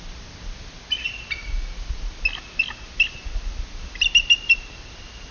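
Bald eagle calling: three bursts of quick, high, thin chirps spread over about four seconds, the last trailing off into a short thin whistle, over a low rumble.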